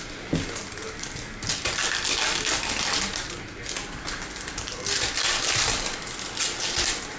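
Foil football-card pack wrappers crinkling and tearing as packs are ripped open and the cards slid out, in a few short crackly bursts.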